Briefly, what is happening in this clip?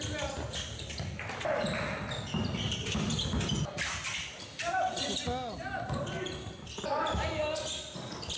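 Basketball game sound in a gym: indistinct voices of players and spectators calling out, with a basketball bouncing on the hardwood floor.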